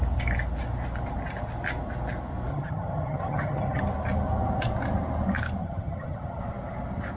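Stray cats eating from a plastic tray: wet chewing and smacking, with irregular sharp clicks as teeth and the tray knock together. A steady low rumble runs underneath.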